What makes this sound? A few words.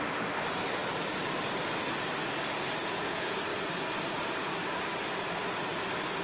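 passenger train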